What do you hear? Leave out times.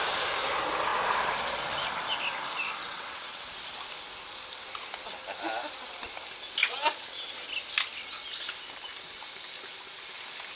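Water from a garden lawn sprinkler spraying and splashing on concrete while a dog snaps at the spray.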